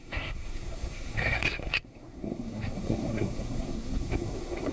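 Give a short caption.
Muffled rushing and gurgling of a fast river current heard with the microphone underwater.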